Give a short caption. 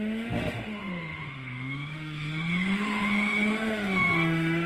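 Drift car engines revving hard, their pitch rising and falling again and again as the cars slide, with tyres squealing on the tarmac.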